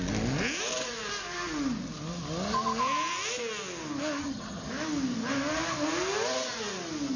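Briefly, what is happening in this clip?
Sport motorcycle engine revving up and down over and over during stunt riding.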